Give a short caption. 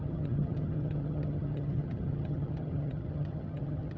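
Road and engine rumble inside a moving car's cabin.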